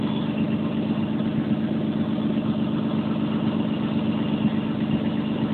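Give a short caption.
Diesel engine of a Volvo 360 excavator idling steadily, an even drone that does not change.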